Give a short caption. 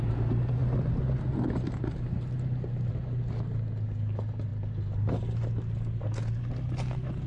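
Toyota Tacoma pickup crawling slowly over a rocky trail: a steady low engine drone, with rocks and gravel cracking and popping under the tyres.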